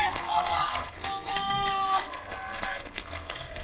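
Voices shouting and cheering just after a goal in a football match, with several long held shouts one after another.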